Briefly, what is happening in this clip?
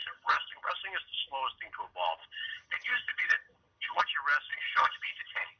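Speech only: a man talking at length over a telephone line, the voice thin and cut off at the top, with only short pauses.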